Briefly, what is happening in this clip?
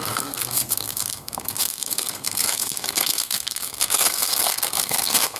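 Foil trading-card pack wrapper crinkling and tearing as it is pulled open by hand, a dense run of crackles.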